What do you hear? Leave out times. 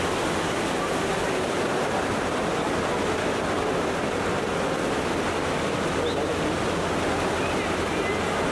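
Steady, loud rushing background noise of a busy airport terminal hall, even throughout, with faint voices in it.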